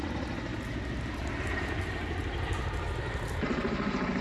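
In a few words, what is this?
siren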